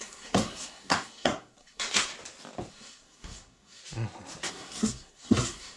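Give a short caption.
A deflated inflatable foil board's stiff PVC skin being unfolded and handled: irregular rustling, rubbing and scraping.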